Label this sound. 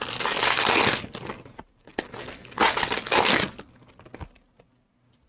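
card pack wrapper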